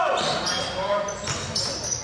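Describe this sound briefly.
Basketball being dribbled on a hardwood gym floor during live play, with players and spectators shouting, all echoing in the large hall.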